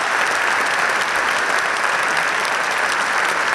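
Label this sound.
applause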